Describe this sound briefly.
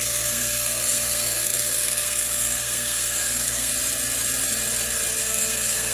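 Window air-conditioner compressor running steadily as a homemade air compressor, humming evenly while it pumps up a one-gallon air tank past about 70 PSI.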